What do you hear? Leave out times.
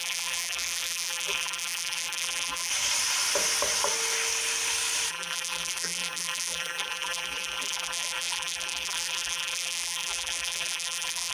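Marinated chicken pieces sizzling as they fry in hot oil with sliced onions in a pan.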